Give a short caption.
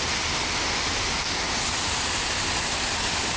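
Ornamental fountain jets splashing into a pool: a steady hiss of falling water.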